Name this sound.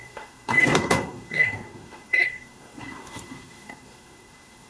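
microwave oven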